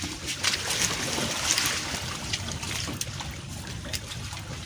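Wet fishing net being pulled aboard and heaped on a boat's deck: water trickling and dripping off the mesh, with many small clicks and rustles, busiest about a second in, over a low steady rumble.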